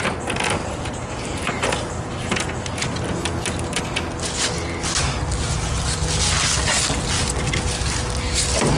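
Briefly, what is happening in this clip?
Handling sounds of a plastic awning bracket and polycarbonate panel: scattered clicks, taps and knocks as the bracket is fitted onto the panel's aluminium edge.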